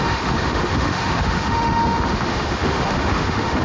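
Passenger train running at speed, heard at an open coach door: a steady rumble of wheels on rail, with wind buffeting the microphone. A thin high whine comes and goes through it.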